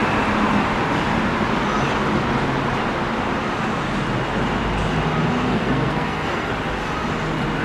Dublin Rd, Belfast, UK - Dublin Road
Recording in front of two bars (Filthy’s and The Points), busy street with many passerby and vehicle traffic. This is a day before Lockdown 2 in Belfast.
Northern Ireland, United Kingdom, 15 October 2020, ~18:00